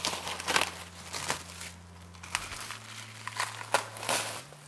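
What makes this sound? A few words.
cling film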